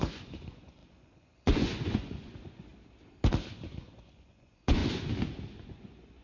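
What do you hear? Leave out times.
Black Cat Fat Cat 15-shot, 500-gram consumer firework cake firing shot after shot.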